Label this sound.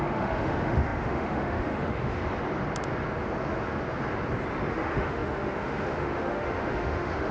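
aircraft engine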